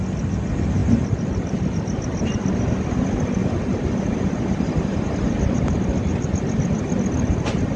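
Passenger train just starting to move slowly off after a halt, heard from a coach doorway: a steady low rumble and hum, with a faint high pulsing chirp above it and a single click near the end.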